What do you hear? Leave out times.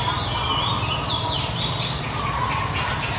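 Outdoor ambience of many short chirping bird calls and fowl-like clucking throughout, over a steady low rumble.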